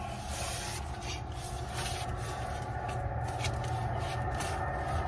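Shovel blade working into mulched soil, scraping and rustling against buried double-layered landscape fabric that it is not yet tearing through. A steady low hum runs underneath.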